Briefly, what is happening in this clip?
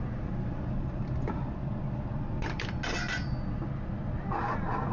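A spatula knocks and scrapes against a nonstick frying pan as asparagus is stir-fried and scooped out, over a steady low hum.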